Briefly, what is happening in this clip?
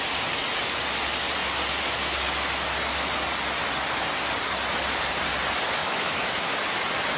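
Waterfall cascading over rocks, a steady rushing of falling water with no breaks.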